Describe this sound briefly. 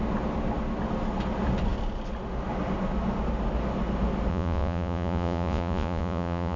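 Steady engine drone and road noise inside a vehicle travelling at highway speed, with a low hum and a few light clicks.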